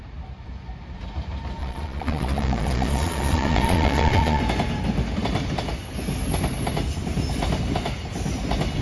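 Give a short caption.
Long container freight train passing close by, its wagon wheels clattering over the rail joints in a steady, repeating rhythm.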